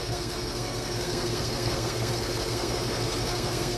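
Embroidery machine stitching in the background, a steady, rapid mechanical whir.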